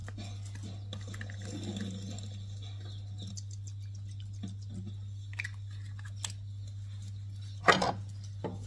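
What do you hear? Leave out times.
Kitchen clatter: dishes and utensils clinking and knocking at irregular intervals.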